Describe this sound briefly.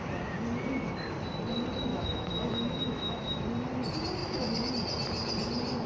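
Birds calling over a steady background hiss.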